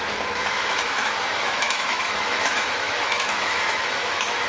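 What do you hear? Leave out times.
Handheld electric mixer running steadily, its beaters churning a thick mixture in a stainless steel bowl, with a few sharp clicks here and there as the beaters knock the bowl.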